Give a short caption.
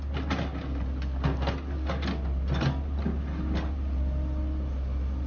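Hydraulic excavator's diesel engine running steadily.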